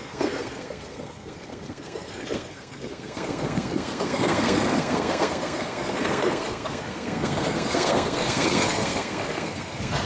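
Sea waves breaking and washing on the shore, with wind buffeting the microphone; the surf gets louder about three and a half seconds in.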